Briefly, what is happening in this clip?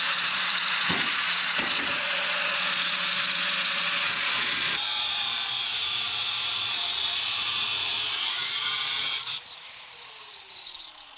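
Corded angle grinder whining up to speed and cutting into the bars of an old metal crate, in several stretches with sudden jumps in loudness.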